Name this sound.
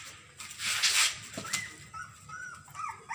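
puppy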